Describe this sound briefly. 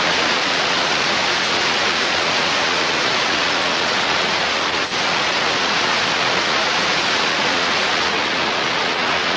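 Steady, even hiss of recording noise, with no distinct sounds standing out of it.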